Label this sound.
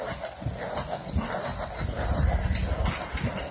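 horse hooves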